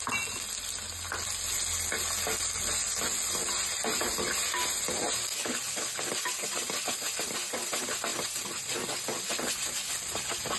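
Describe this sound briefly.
Small onions (shallots) and crushed ginger-garlic-chilli paste sizzling in hot coconut oil in a clay pot, stirred with a wooden spatula that scrapes and clicks against the pot again and again.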